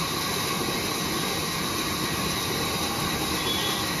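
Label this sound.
band saw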